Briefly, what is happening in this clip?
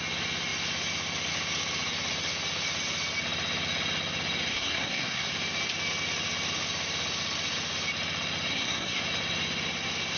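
Band sawmill running steadily as a plank is ripped on its vertical blade: a constant low hum with steady higher tones over it, unchanged throughout.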